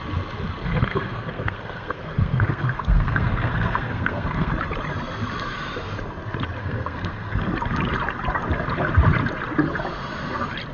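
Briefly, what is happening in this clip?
Underwater sound of a scuba dive on a coral reef: a steady rushing water noise with scattered clicks.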